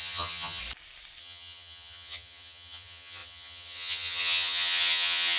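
Shrimp and asparagus frying in oil in a nonstick pan, stirred with a plastic spatula, with a few light clicks of the utensil. From about three and a half seconds in, the sizzling grows much louder and holds steady.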